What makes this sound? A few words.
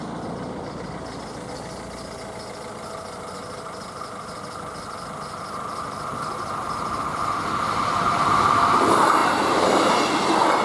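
train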